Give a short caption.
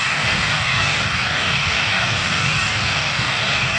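Antonov An-124-100's four Lotarev D-18T turbofan engines running steadily while the freighter holds on the runway before its take-off run: an even jet hiss and whine that neither rises nor falls.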